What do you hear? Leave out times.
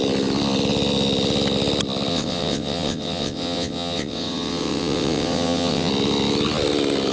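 Two-stroke chainsaw cutting wood, its engine pitch rising and falling again and again.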